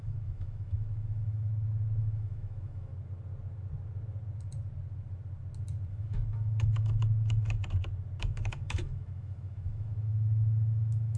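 A steady low hum with a run of sharp, light clicks and taps about four and a half to eight and a half seconds in and a couple more near the end, from hand tools being handled while vinyl upholstery panels are measured and cut.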